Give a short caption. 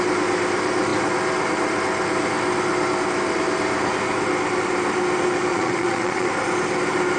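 A steady mechanical running hum, engine-like and even.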